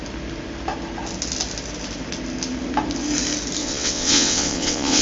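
Egg and a tortilla wrap sizzling faintly in a buttered frying pan over low heat, the sizzle growing louder in the second half as the wrap is turned. A couple of light clicks from a plastic spatula against the pan.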